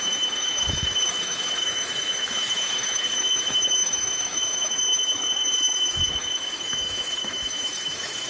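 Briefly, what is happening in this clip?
Water running and splashing into a plastic basin as a woman bathes.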